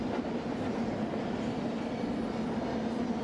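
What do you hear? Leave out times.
BNSF intermodal freight train passing.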